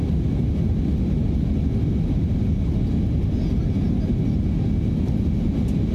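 Steady low rumble inside the cabin of an Airbus A319 climbing after takeoff: engine and airflow noise.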